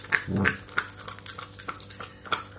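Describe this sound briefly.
A mongrel puppy chewing and tearing at a piece of raw meat, with many short sharp clicks and smacks of teeth on the meat.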